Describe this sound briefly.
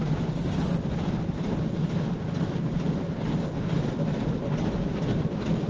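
Steam locomotive-hauled train running steadily.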